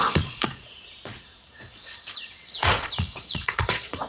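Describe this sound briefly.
Chopping.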